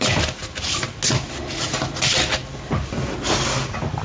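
A deck of Romantic Tea Cup Wisdom oracle cards being shuffled by hand: several short papery swishes and flicks of the cards sliding against each other.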